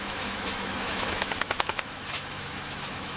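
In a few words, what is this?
wood fire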